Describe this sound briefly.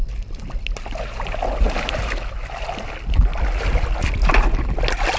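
Water sloshing and splashing at the edge of a river.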